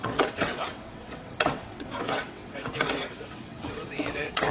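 A steel ladle stirring and scraping around a metal pot as sliced onion, green chillies, garlic and ginger fry in oil with chilli powder and turmeric, with a light sizzle. There are irregular clinks of the ladle against the pot, the sharpest about one and a half seconds in and near the end.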